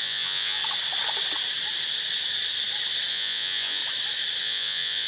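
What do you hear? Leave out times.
A steady, high-pitched insect chorus, with a few brief water splashes from macaques moving in shallow water.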